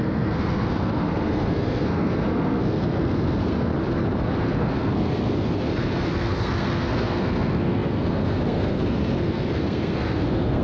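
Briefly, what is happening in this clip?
Sport motorcycle engine running at a steady cruise, a continuous hum whose pitch drifts slightly up and down, under loud wind rush on the microphone.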